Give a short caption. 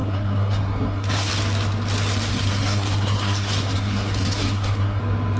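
Hot frying oil in a wok over a steady low hum.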